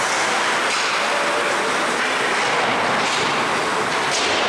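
Ice hockey rink during play, heard from the stands: a steady wash of noise from skating on the ice and the arena around it.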